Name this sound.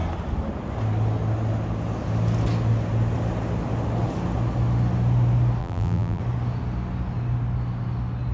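engine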